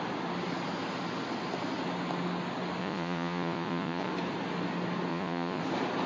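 São Paulo Metro Line 3 K-series train coming to a stand at the platform: a steady rumble and hum of the train and station, with a low steady drone joining about two seconds in.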